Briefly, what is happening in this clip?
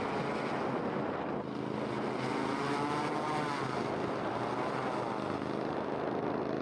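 Christy 7186 FC hovercraft running, its engines and ducted air propeller going as it comes up out of the water and across sand. The pitch sweeps early on as it passes, holds steady.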